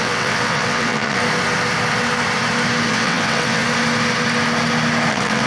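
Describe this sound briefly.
John Deere 8000R tractors pulling Amadas peanut combines, diesel engines and combine machinery running as a steady drone with a faint hum.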